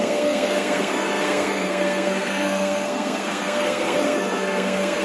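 Royal upright vacuum cleaner running on carpet: a steady motor tone over the rush of air and brush roll.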